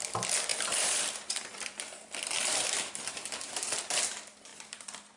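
Gift wrapping paper being torn and crumpled off a small box: a run of crackling rips that grows quieter near the end.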